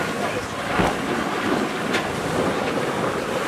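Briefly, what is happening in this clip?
Wind buffeting the microphone on the open deck of a river tour boat under way, over the steady rush of the boat and its wash on the water.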